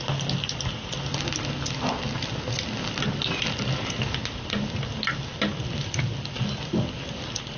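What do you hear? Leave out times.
Battered spinach-leaf pakoras deep-frying in hot ghee in a kadhai.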